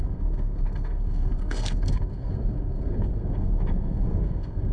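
A vehicle driving: steady low rumble of engine and road noise, with a short burst of hiss about two seconds in.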